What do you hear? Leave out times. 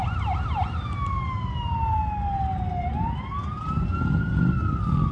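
An emergency-vehicle siren.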